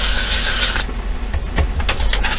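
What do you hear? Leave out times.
A hand rubbing firmly over a sheet of paper to burnish the polymer clay beneath it.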